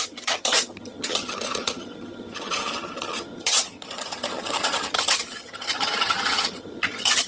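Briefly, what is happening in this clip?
Aluminium tubing handled on a workbench: sharp metal clinks as pole pieces and a tubing cutter are knocked and set down, with several stretches of metal-on-metal scraping.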